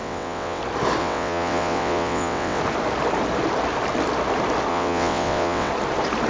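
Creek water running over a shallow rocky riffle, a steady rushing sound that grows a little louder about a second in, with a couple of small clicks at the very start.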